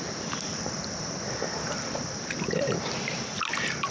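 Shallow river water sloshing around a common carp held by hand, with a few small splashes about three and a half seconds in as the fish kicks free. A steady high insect chirr runs underneath.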